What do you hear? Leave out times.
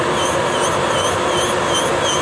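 Electric nail drill (e-file) spinning a Horico power-off bit at 12,000 rpm, grinding gel polish off a fingernail to thin the thick gel layer.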